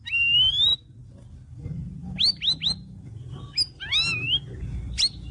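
Cucak rawis singing short, clear whistled phrases of quick rising and falling notes, with brief pauses between phrases, over a faint low hum.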